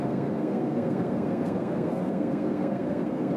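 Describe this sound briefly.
Steady cabin drone inside a Boeing 737-300 in flight, the noise of its CFM56-3 turbofan engines and the airflow over the fuselage, even in level throughout.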